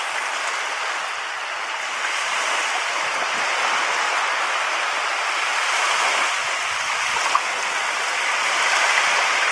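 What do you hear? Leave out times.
Small waves washing onto a sandy shore, a steady rushing hiss that swells and eases slowly.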